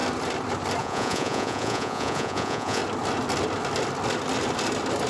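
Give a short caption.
Rail bike rolling along an old railroad track, its steel wheels on the rails giving a steady rolling rattle full of small clicks.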